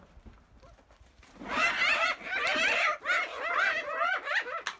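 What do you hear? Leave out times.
A flock of pied currawongs calling loudly, many overlapping calls in several bouts with short pauses between; the calls are taken as the birds asking for food.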